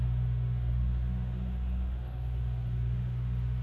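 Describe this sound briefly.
Ferguson TE20-based articulated four-wheel-drive tractor's four-cylinder engine running steadily under load as it pulls a disc cultivator through the soil.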